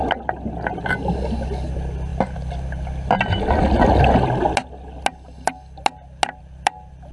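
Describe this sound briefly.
Underwater bubbling and gurgling as exhaust bubbles stream from a diver's helmet during wet welding.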